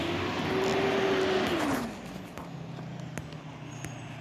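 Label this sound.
vehicle engine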